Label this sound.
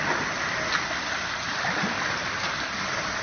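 swimming splashes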